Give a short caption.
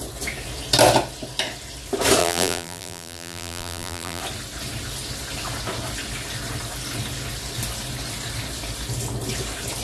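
Dishes being washed by hand at a sink.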